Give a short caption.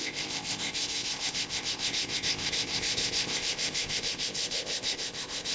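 Abrasive sanding of a steel axe head. It starts as a fast, even rubbing.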